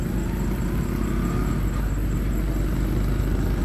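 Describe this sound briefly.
Steady low rumble of outdoor background noise.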